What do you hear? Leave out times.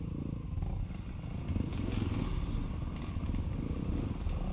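Enduro dirt bike engine running and revving while being ridden over a trail, with clattering knocks from the bike over rough ground.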